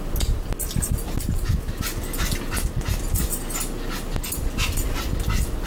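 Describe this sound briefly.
Wet, sticky chewing and lip-smacking from someone eating a peanut butter and jelly sandwich: irregular mouth clicks and smacks.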